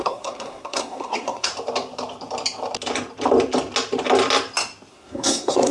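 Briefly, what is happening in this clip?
Irregular wooden knocks, clatter and rubbing as a wooden shooting-board jig is shifted about on a workbench and its auxiliary fence is set in place.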